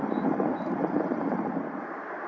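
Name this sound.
jet engine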